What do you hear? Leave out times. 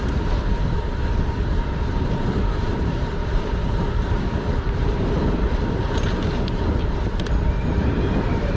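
City street traffic noise with a heavy, gusty wind rumble on the microphone, as heard while cycling through traffic.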